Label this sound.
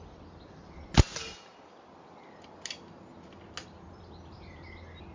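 air rifle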